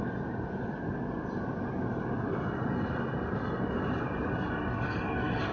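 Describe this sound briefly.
Red-and-grey LHB passenger coaches of an express train rolling past, a continuous rumble of wheels on the rails. A few crow caws sound over it.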